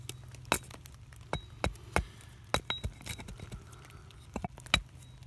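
Carving axe hewing a green sugar maple spoon blank held in the hand: a quick, irregular run of short chopping cuts, about a dozen, as wood shavings split off.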